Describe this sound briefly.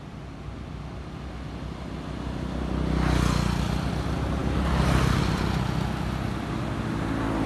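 Motor vehicles passing on a nearby road.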